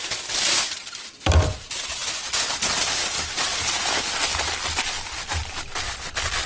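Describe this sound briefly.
Aluminium foil crinkling and crumpling as it is wrapped and pressed by hand.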